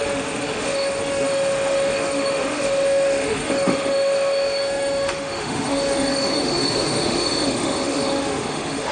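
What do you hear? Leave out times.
Vacmaster upright vacuum cleaner running steadily on carpet: a constant motor whine at one pitch over the rush of suction.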